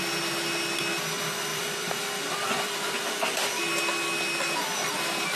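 Ender 3 3D printer running a print: its stepper motors hum in steady tones that switch on and off and shift as the moves change. A few sharp clicks from screw and screwdriver work come over it, the loudest nearly three and a half seconds in.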